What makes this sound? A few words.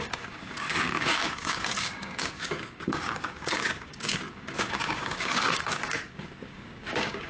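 plastic wrap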